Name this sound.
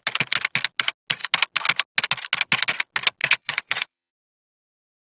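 keyboard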